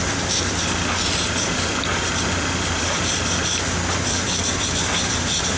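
Felt tip of a Stampin' Blends alcohol marker rubbing on paper in short, irregular colouring strokes, faint and scratchy.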